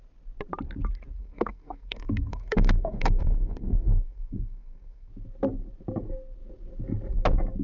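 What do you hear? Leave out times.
Water moving around a camera as a spearfisherman surfaces and swims underwater.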